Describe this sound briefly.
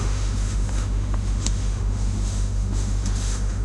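A large ferry's engines running, a steady deep hum, with short clicks and rustles of fishing tackle and clothing over it.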